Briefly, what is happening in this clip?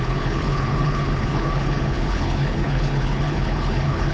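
Ursus 1224 tractor's six-cylinder diesel engine running steadily under way, heard from inside the cab, with a thin high whine that comes and goes.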